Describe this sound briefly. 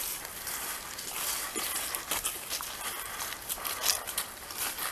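Footsteps swishing and crunching through grass and fallen leaves, with the rustle of clothing as people walk: an irregular crackling patter.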